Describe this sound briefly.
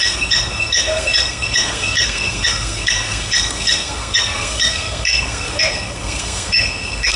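Three-striped palm squirrel giving its chip call.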